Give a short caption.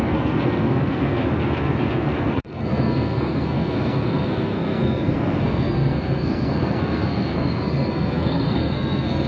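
Tugboat's diesel engine running steadily under way, a constant low drone.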